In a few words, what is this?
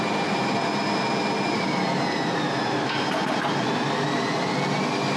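knitting machine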